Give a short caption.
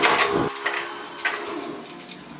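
Pipe clamps being set across a panel of wooden boards: irregular metallic clinks and clacks as the clamp jaws slide on and tighten against the steel pipes, mixed with knocks of the boards on the bench.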